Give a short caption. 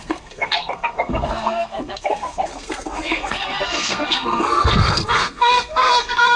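A flock of domestic chickens clucking and calling without a break, with short sharp clicks scattered among the calls.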